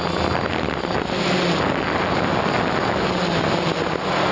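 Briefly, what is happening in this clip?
DJI Phantom quadcopter's electric motors and propellers droning, heard up close through the camera mounted on the drone in flight. The hum holds steady and shifts up and down in pitch as the throttle changes.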